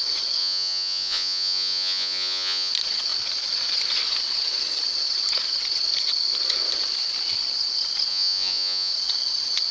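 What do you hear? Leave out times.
A steady, high-pitched insect chorus, with scattered soft crinkles and clicks from plastic grafting tape being wound by hand around a durian graft.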